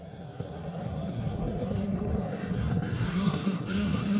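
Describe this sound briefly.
Dirt bike engines revving up and down as they ride, the nearest being a KTM off-road motorcycle.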